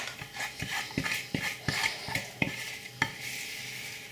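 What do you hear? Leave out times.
Glass mixing bowl knocking and scraping as a sticky chocolate biscuit mixture is tipped and scraped out into a paper-lined cake tin: a run of sharp knocks and clicks.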